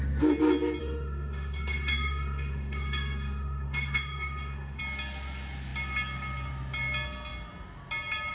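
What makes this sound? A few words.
locomotive bell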